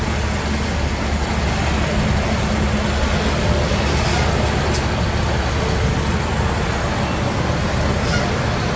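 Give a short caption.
Road traffic of diesel semi trucks and cars at a busy intersection.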